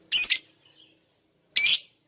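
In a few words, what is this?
lovebird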